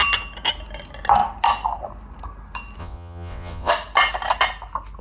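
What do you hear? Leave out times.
Ceramic bowls clinking against each other and against a spoon and chopsticks as they are stacked.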